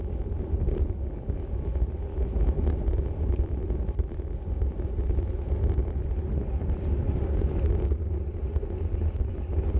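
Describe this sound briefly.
Steady rumble of wind buffeting the microphone of a camera riding on a racing bicycle at speed, mixed with road and tyre noise.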